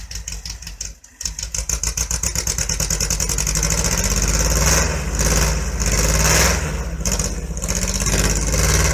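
VW Beetle's air-cooled flat-four engine running loud with a rapid, even firing beat. It drops out for a moment about a second in, then is revved up and down several times, loudest past the middle and again near the end.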